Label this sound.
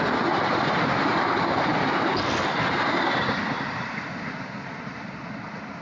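train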